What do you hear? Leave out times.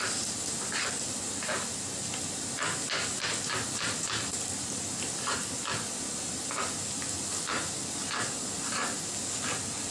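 Kitchen knife chopping tomatoes on a plastic cutting board: irregular taps of the blade hitting the board.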